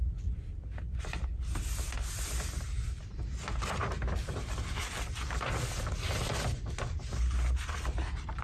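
Paper being handled: rustling and scraping with several sharp crinkles and taps, the loudest about five and a half seconds in.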